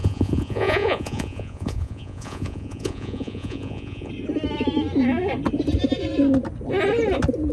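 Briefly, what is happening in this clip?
Goats bleating repeatedly, a dozen or so wavering calls, some in quick pairs, over the light pecking clicks of pigeons eating seed.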